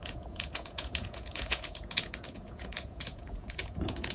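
Small paper sachet of slime powder crinkling in a child's fingers as it is emptied into a bowl of water: a faint, irregular run of crackly clicks.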